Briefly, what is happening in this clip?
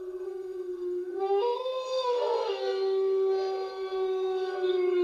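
Gray wolves howling in chorus.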